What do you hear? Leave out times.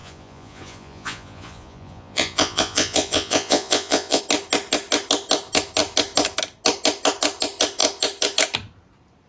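Hammer tapping rapidly on a T30 Torx bit and socket seated in a corroded automatic-transmission plug.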